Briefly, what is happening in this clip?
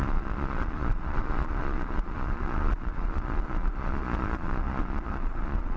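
Steady tyre and road noise with engine drone heard from inside a car cruising on a highway.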